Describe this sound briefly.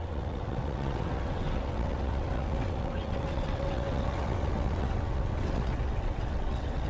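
Semi truck's diesel engine running steadily as heard inside the cab while driving, a loud low drone.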